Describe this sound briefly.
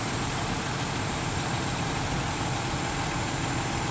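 Fire engines' diesel engines running steadily, a constant low drone with a thin high whine over it.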